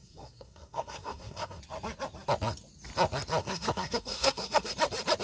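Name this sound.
hand tool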